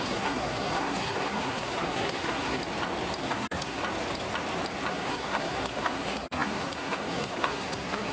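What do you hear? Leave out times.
Reel-to-pack converter, an eight-colour continuous-stationery printing machine, running at speed: a steady, dense mechanical clatter with a fast, even ticking rhythm.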